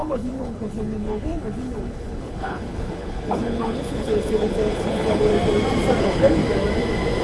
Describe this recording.
Long ambience of the platforms in the big train station of Brussels North.